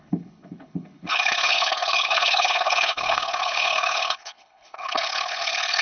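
Hand file scraping back and forth in a slot cut through a wooden model boat hull, in two long spells of quick strokes, the second starting about four and a half seconds in, with a few light taps before the first.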